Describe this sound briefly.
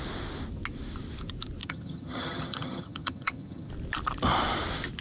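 A small redfish being handled and unhooked. Scattered sharp clicks and rattles of the lure and hook.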